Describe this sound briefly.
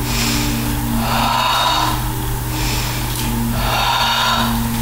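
A woman breathing audibly in a slow, even Pilates rhythm.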